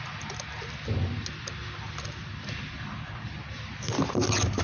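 Muffled rustling and small clicks of a phone rubbing against clothing while its owner walks, then a loud burst of handling noise about four seconds in as the phone is taken out.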